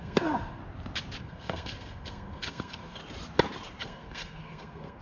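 Tennis ball struck by rackets during a point: a serve about half a second in with a brief ring from the strings, then a run of sharp hits and bounces, the loudest about three and a half seconds in.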